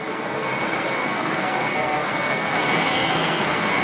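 Electric commuter train running alongside a station platform: a steady rushing noise with a faint high whine.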